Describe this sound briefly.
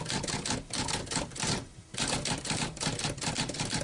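Typewriter keys clacking in a quick, uneven run of strokes.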